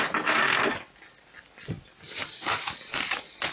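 A deck of oracle cards being shuffled by hand for about the first second, then several sharp clicks and taps as the cards are handled.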